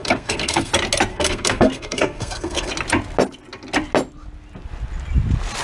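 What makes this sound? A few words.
hand tools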